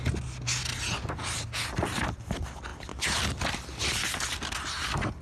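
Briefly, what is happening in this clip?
Rustling and scraping handling noise, with scattered clicks, as a handheld phone is moved about over a fabric blanket.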